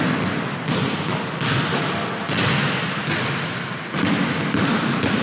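Basketball dribbled hard on a hardwood gym floor: about eight sharp, unevenly spaced bounces. A short high sneaker squeak on the court comes about half a second in.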